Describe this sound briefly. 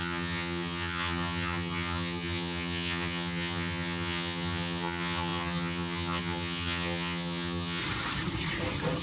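Handheld shower sprayer running steadily, water spraying onto a wet puppy's coat and splashing into a grooming tub.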